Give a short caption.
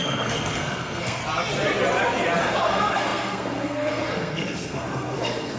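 Badminton hall din: sharp cracks of rackets hitting shuttlecocks and knocks from play across several courts, with voices calling and chatting, all echoing in a large hall. A steady low hum runs underneath.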